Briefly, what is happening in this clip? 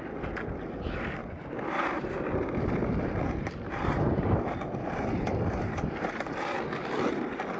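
Skateboard wheels rolling over rough pavement, with many sharp clacks and knocks of the board striking the ground as the riders kick and flip it.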